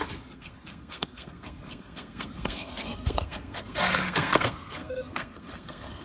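Inkjet printer working, with scattered clicks and a low mechanical hum, and a louder rush of paper noise a little over three and a half seconds in as printed sheets are handled.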